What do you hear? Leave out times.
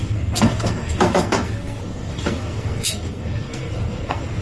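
Sharp clinks and knocks of a metal rod against the inside of a clay tandoor and the kettle in it, scattered irregularly over a steady low rumble.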